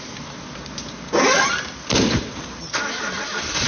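Car doors shut, the sharpest slam about two seconds in, then the car's engine starts and runs.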